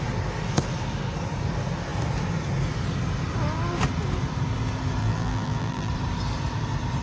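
Steady low rumble of a moving car heard from inside the cabin, with two sharp clicks, about half a second in and about three and a half seconds in.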